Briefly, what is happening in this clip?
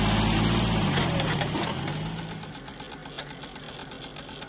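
John Deere 5105 tractor's three-cylinder diesel engine working hard under load as it drives a wheel up out of a dug pit in loose soil. The engine pitch rises and falls repeatedly.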